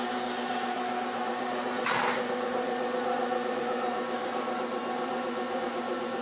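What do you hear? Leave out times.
Electric motors of a wall-painting robot running as it drives its paint roller over the wall: a steady whine made of several fixed tones.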